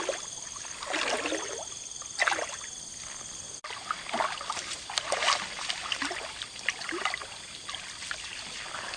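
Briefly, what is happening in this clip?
Water splashing and trickling in a series of irregular splashes, with dripping between them.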